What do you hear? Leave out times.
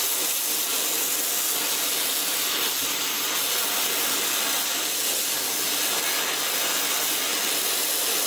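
Brazing torch flame burning with a steady hiss, heating a broken cast iron exhaust manifold glowing hot to take a brass braze.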